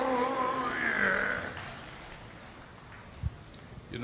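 A man's voice through the stage PA holds one long drawn-out vowel that trails off about one and a half seconds in. After that there is only faint open-air background, with a single low thump near the end.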